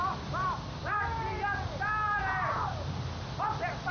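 Crows cawing in a run of calls: three short arched caws, then longer drawn-out caws about a second and two seconds in, and a quick cluster near the end.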